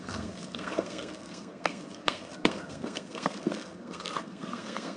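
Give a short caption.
Orange plastic spoon stirring a crumbly mix of grated cassava, flour and egg in a pink plastic bowl: faint, irregular scraping with small clicks of the spoon against the bowl.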